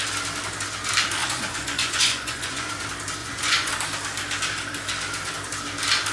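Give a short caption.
Tyco HO slot cars running laps on a plastic track, their small motors and rail pickups making a steady high hiss.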